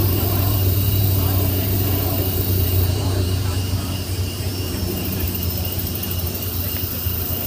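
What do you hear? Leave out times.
Small quadcopter drone's steady hum gradually fading. Crickets chirp faintly behind it.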